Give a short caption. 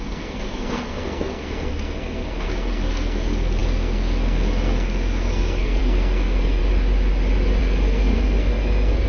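Atlas N scale two-truck Shay geared model locomotive running along the layout track pulling box cars: a steady rumble of its motor, gearing and wheels on the rails.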